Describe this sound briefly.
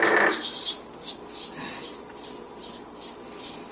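Fingers stirring and rubbing a flour, salt and pepper mix in a small clear bowl: soft, scratchy rubbing strokes, coming thick and fast.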